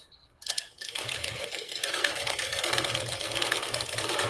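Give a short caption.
Sewing machine stitching lace trim onto a silk blouse neckline, running in long, even runs.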